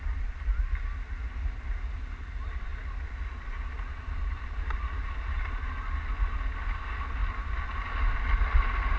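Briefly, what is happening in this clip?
Wind rumbling on a GoPro's microphone during a downhill ski run, over the steady hiss of skis sliding on packed snow.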